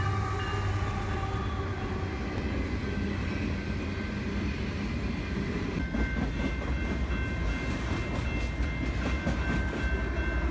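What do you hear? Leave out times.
Canadian Pacific diesel freight trains passing close by: locomotive engines running and the steady rumble and clatter of freight cars on the rails, with sustained horn tones over it.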